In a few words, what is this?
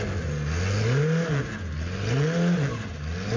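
buggy engine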